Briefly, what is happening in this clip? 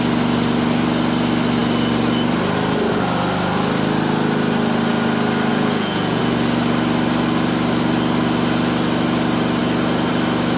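Allis-Chalmers B110 garden tractor engine running steadily while it drives a car-alternator welder, over the steady crackle of a stick-welding arc.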